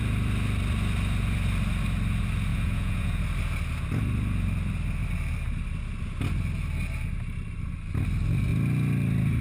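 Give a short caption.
Buell motorcycle engine on the move, slowing with falling pitch.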